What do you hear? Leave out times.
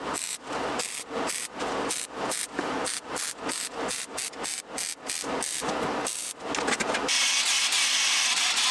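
MIG welder crackling through a run of short tack and stitch welds on steel sheet.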